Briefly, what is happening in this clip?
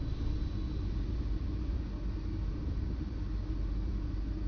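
Cab of a BLS RABe 515 'MUTZ' double-deck electric multiple unit.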